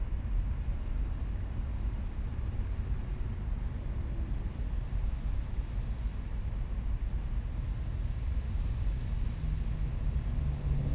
N Mission Rd, Los Angeles, CA, USA - Piggyback Yard
A current railroad yard, this large parcel is favored for a future ecological restoration.